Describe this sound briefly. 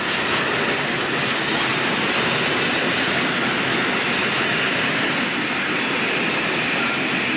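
Freight train of four-axle covered hopper wagons rolling steadily past: a continuous wheel-on-rail rumble with scattered clicks as the wheels run over rail joints, and a faint high wheel squeal.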